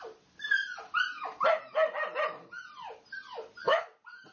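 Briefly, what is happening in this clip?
Dog barking in a run of short, rapid barks.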